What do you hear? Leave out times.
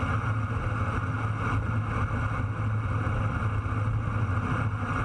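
Steady, even drone of a vehicle travelling at speed, engine noise mixed with wind rush, heard from a camera mounted on the vehicle.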